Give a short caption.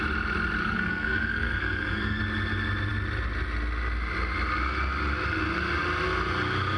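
Motorcycle engine running under way, its note rising and falling with the throttle.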